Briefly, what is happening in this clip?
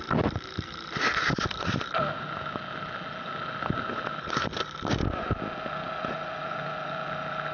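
A clear plastic bag of catnip crinkling and rustling in irregular bursts as a cat paws, bites and rolls on it, over a steady high-pitched hum.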